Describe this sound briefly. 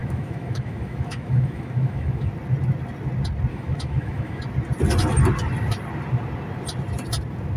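Steady low drone of a truck's engine and road noise heard from inside the cab while driving through a road tunnel, with scattered faint clicks.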